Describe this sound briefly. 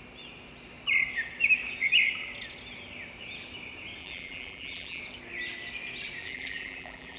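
Birds chirping.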